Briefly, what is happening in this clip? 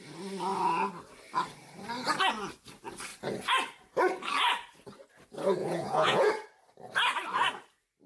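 Cane Corsos play-fighting.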